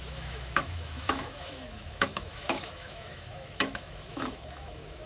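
Spatula stirring raw squid with sautéed aromatics in a hot pan, knocking and scraping against the pan about seven times over a steady frying sizzle.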